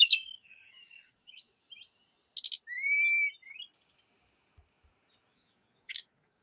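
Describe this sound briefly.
Brown-chested jungle flycatcher singing.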